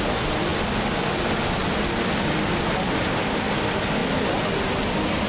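Waterfall pouring: a steady, even rush of falling water at a constant level.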